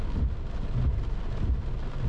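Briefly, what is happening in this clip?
Heavy rain drumming on a car's roof and windshield, heard from inside the cabin: a dense, steady patter with frequent low thuds from heavier drops.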